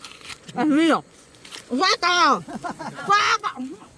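Women's voices making three short wordless exclamations, each rising and falling in pitch, about a second apart.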